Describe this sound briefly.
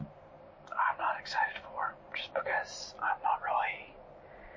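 Whispered speech coming in short phrases, thin-sounding with the low end cut away.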